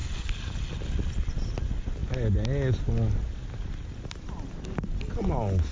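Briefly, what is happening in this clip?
Rain falling on the creek and on the kayak and camera: many small drop ticks over a low rumble.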